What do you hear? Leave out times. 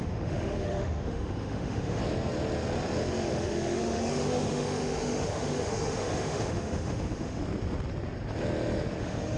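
A crate late model's V8 engine under race power, heard from inside the cockpit.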